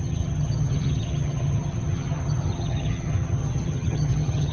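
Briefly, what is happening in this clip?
Rural outdoor ambience: a low rumble of wind on the microphone under a steady high drone of insects.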